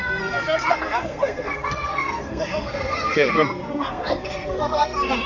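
A group of people talking and calling out, with children's high voices among them; a short 'okay, let's go' comes near the end.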